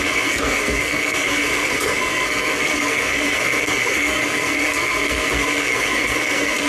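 Stand mixer running steadily with its paddle, creaming peanut butter, shortening and sugar into cookie dough: a steady motor whine with a few light clicks, getting louder near the end.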